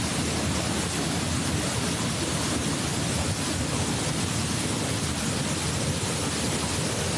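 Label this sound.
waterfall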